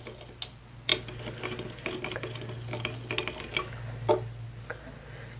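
A Fun Dip candy stick stirring a cup of water, giving faint, scattered light ticks and taps against the cup, the loudest about four seconds in.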